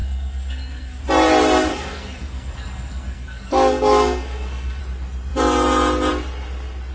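Diesel locomotive air horn sounding three blasts, about a second and a half to two seconds apart, the last one the longest, over the steady low rumble of the passing locomotives.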